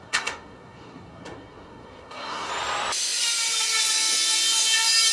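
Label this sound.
power tool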